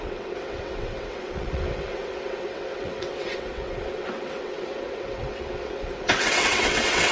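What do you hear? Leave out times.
Gasless flux-core wire welding with a STAHLWERK MIG 135 M IGBT welder.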